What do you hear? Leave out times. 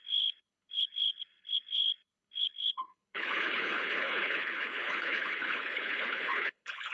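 A nature-sound soundtrack.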